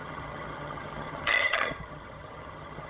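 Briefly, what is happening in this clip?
A few light knocks and clinks of kitchen containers being handled.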